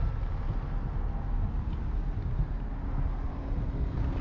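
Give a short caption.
Ride noise from an Apollo Explore electric scooter rolling over concrete: a steady low rumble of tyres and wind on the handlebar-mounted camera.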